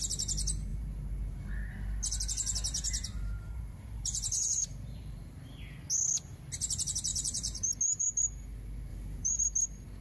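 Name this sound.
hanging parrot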